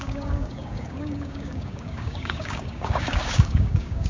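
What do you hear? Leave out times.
Water splashing and trickling as a cast net is hauled in through shallow floodwater.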